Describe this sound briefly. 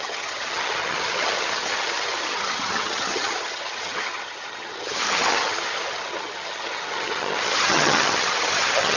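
Ocean surf: waves washing in and drawing back.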